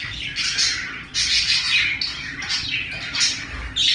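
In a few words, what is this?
parrotlet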